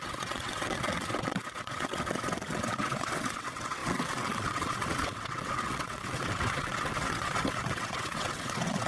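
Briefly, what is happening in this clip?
Steady road and wind rush of a car at highway speed, with the engine note of touring motorcycles riding alongside.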